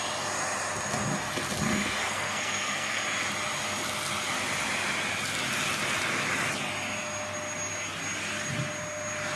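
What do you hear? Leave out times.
Dyson DC33 upright vacuum cleaner running steadily, its hose sucking up dirt: a rush of air with a steady whine from the motor.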